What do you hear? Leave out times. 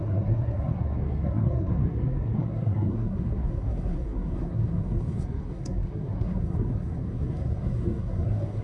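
Road noise inside the cabin of a moving Maruti Suzuki Baleno.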